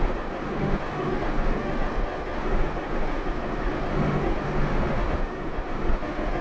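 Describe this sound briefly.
Tractor engine running steadily under load while pulling a mouldboard plough slowly through the field, a constant drone with a steady whine over it.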